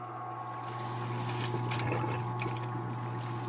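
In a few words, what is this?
submersible pump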